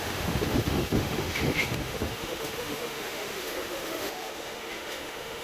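Busy market background noise with traffic running in the distance, and a cluster of knocks and clatter between about a half and two seconds in.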